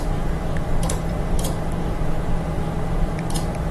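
A handful of faint computer mouse clicks, spaced irregularly, over near-silent room tone.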